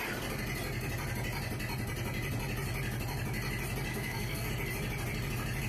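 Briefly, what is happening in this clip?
1947 Farmall H tractor's four-cylinder engine running steadily with a fast, even beat, just after a cold start in sub-freezing temperature.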